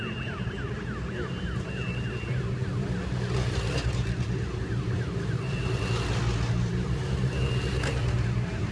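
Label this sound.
racing car engine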